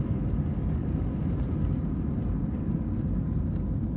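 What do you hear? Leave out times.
Jet airliner cabin during the takeoff roll and lift-off: the engines run at takeoff thrust as a steady, loud, even noise with a thin steady whine over it.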